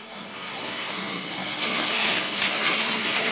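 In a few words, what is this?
wind noise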